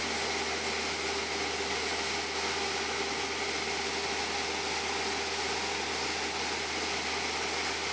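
Bobcat T40180 telehandler's diesel engine running steadily with a constant hum, the boom raised and holding its load.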